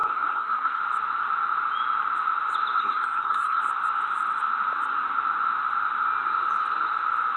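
A steady, unbroken chorus of cicadas droning in the woods, the sound the narration calls "these locusts".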